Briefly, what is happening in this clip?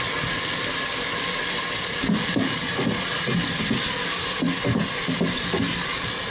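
Food sizzling in hot oil in a pan as it is sautéed, with a steady frying hiss.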